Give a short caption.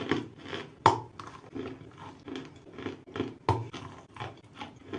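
Chalk being bitten and chewed close to the microphone.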